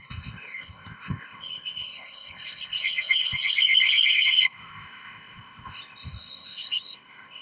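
Young birds of prey calling in the nest: a few thin whistles, then a loud, fast quavering whistled trill lasting about two seconds, and a shorter whistle near the end. Soft low thumps sound underneath.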